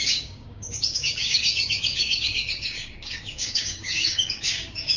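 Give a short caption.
Lovebird 'ngekek'.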